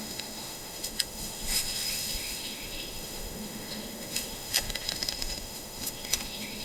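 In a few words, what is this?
bird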